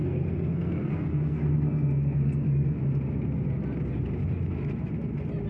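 Tour bus engine running with a steady low hum, heard from inside the cabin as the bus drives along; it grows a little stronger about one and a half seconds in and eases near the end.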